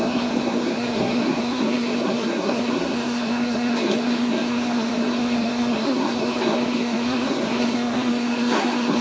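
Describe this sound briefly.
A steady mechanical hum holding one constant tone over an even hiss, with a few faint clicks.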